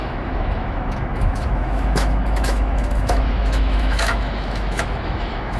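Footsteps crunching on dirt and gravel, heard as a few scattered clicks over a steady low rumble.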